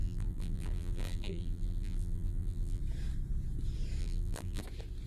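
A steady low rumble of handling noise on a handheld phone's microphone, broken by a few sharp clicks and knocks, most near the start and about four and a half seconds in.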